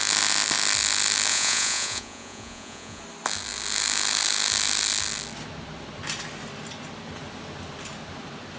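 TIG welding arc on cast aluminium, a loud steady hissing buzz. It stops about one and a half seconds in, starts again after a sharp click about a second and a half later, and stops again about four and a half seconds in.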